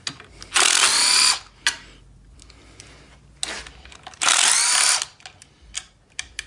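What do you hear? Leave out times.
Bosch cordless driver backing out the 10 mm bolts of a snowmobile engine's recoil housing: six short runs, each whirring up and winding back down, with light clicks of handling between them.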